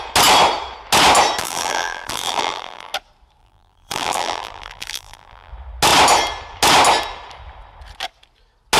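Glock pistol firing about nine shots in quick strings of two or three with short pauses between, each a sharp crack followed by a ringing tail.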